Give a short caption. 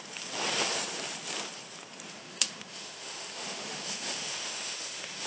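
Tent fabric rustling and crinkling as it is unpacked and handled, with a few sharp clicks and taps from the tent poles and fittings.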